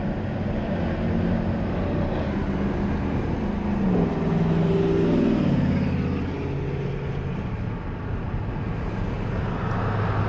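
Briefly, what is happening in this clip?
Inside the cab of a 2000 Dodge Ram 1500 pickup on a road test: the engine rises in pitch and drops back several times as the truck accelerates through the gears, over steady road noise. The rear differential's worn gears and bearings have just been replaced, and the differential hum is gone.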